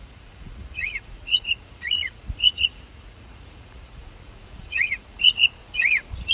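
American robin singing: two runs of short clear whistled notes, about four to five notes each, with a pause between the runs.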